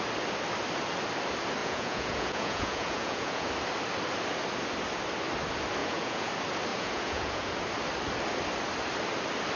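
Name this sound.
naval gun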